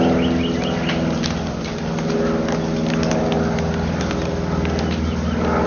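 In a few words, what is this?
animal calls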